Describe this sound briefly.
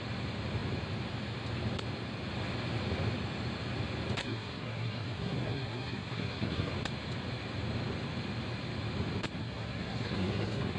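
Diesel-electric locomotive idling at a standstill close by, a steady engine hum with the rushing of its cooling fans.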